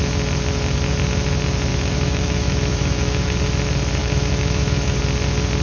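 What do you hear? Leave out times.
Steady hiss and electrical hum with no other sound: the noise floor of a silent home-movie transfer.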